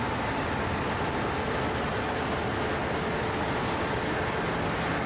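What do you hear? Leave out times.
Diesel engines of semi trucks idling at a truck-stop fuel island, a steady drone with a low hum.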